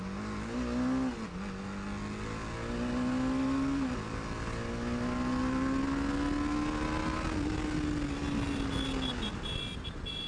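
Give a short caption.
BMW G 310 RR's single-cylinder engine pulling through the gears.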